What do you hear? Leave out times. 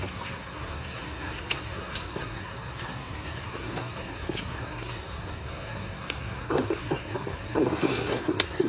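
Night insects chirring steadily over a trickling stream, with scattered small clicks.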